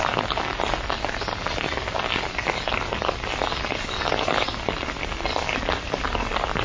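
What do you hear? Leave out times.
Light rain tapping irregularly on an umbrella held overhead, mixed with footsteps on the path.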